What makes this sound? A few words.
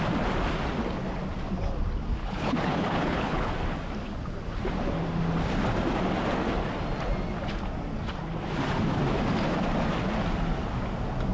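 sea waves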